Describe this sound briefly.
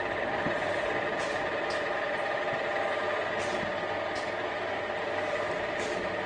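Medical tape log-roll cutting machine running: a steady motor hum with a constant whine as the tape log spins.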